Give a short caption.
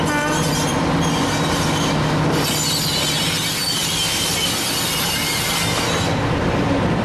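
Class 55 Deltic diesel locomotive with its twin Napier Deltic two-stroke engines running under load.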